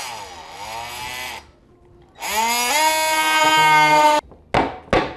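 Cordless oscillating multi-tool plunge-cutting a hole in drywall. It makes two runs of about two seconds each with a short pause between, the pitch sagging as the blade bites in. Near the end come several short trigger bursts, each dropping in pitch as the motor winds down.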